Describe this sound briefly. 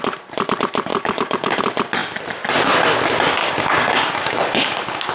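Paintball markers firing rapid strings of shots in several bursts, with short breaks between them.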